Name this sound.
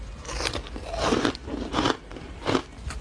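ice eating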